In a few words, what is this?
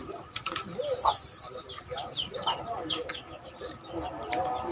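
bird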